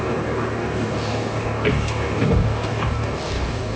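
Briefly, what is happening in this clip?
Nissan Pathfinder R51 four-wheel drive's engine running at low speed on a sand track, a steady low drone heard from inside the cabin.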